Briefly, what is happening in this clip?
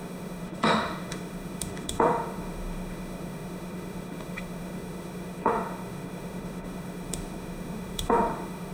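Online chess move sounds.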